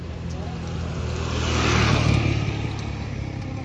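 A motor vehicle passing close by on the road: its tyre and engine noise swells to a peak about halfway through, then fades, over a steady low hum.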